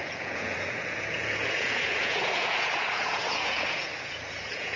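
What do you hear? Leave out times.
Small sea waves washing in over a pebble beach.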